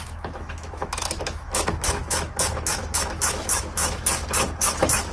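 Hand socket ratchet clicking in an even rhythm of about five clicks a second, starting about one and a half seconds in, as a fixing is wound out of the car's front panel.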